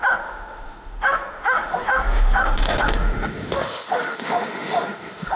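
A hunting dog barking steadily at a treed capercaillie, about two barks a second with a short break near the start. A burst of rustling and knocks comes midway.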